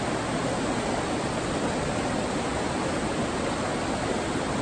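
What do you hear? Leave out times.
Steady rushing of a river's shallow rapids, white water running over rocks.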